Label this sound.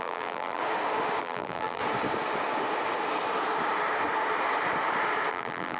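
train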